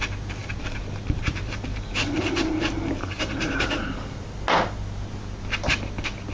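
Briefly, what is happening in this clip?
Watercolour brush dabbing and stroking on paper: a string of faint light taps and scratches.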